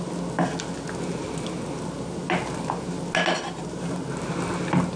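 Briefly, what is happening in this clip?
A wooden spoon gently stirs a tender, freshly cooked chicken-and-eggplant stew in a rice cooker's nonstick inner pot. Scattered knocks and scrapes of the spoon against the pot stand out.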